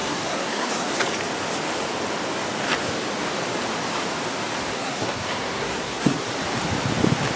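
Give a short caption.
Steady rush of a waterfall and its river running over rocks: an even, unbroken roar-like hiss, with a few faint ticks.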